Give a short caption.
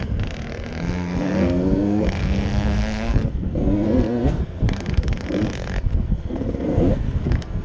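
A GasGas 85MX two-stroke motocross engine on the trail, revving up and easing off again and again as the rider works through the gears, with wind noise on the helmet microphone.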